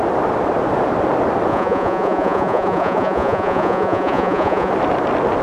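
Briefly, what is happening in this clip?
Wind blowing over an exposed snowy mountain summit and buffeting the microphone: a steady rush of noise with no breaks.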